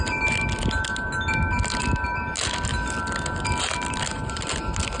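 A foil trading-card booster pack crinkling as it is torn open and handled, in three short sharp crackles: one at the start, one about two and a half seconds in and one a second later. Steady ringing chime tones sound behind it throughout.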